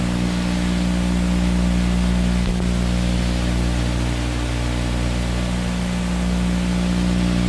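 Steady noise of a car driving at speed, heard from inside the cabin, under a loud even hiss and a low steady hum. A faint click about two and a half seconds in.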